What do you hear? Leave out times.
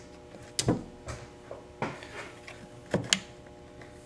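Plastic clicks and scrapes as a plastic trim tool pries and presses at a new plastic windshield cowl and its push-in fastener on a 1997 BMW E36 M3, the fastener not seating. About ten sharp clicks come at irregular intervals over a faint steady hum.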